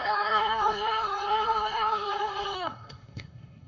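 A woman's long, loud 'ah!' yell, a deliberate tantrum-style stress-release shout, held on one pitch and dropping off about two and a half seconds in. It is followed by a couple of soft knocks as she drops flat onto the yoga mat.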